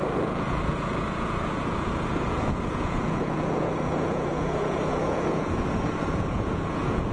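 Motorcycle on the move: steady wind rushing over the camera's built-in microphone, with the bike's engine running evenly underneath.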